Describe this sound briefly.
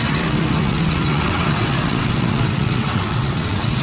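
Steady low hum of a motor vehicle running.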